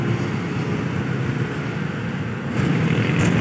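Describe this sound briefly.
Low, steady rumble of a KAI diesel-electric locomotive running as it rolls slowly over the station points, mixed with road traffic.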